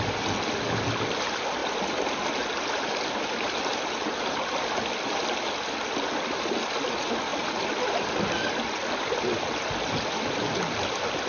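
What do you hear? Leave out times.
Creek water rushing steadily over a shallow sandstone ledge.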